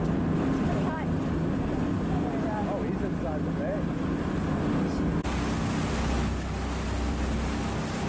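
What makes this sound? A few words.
boat engine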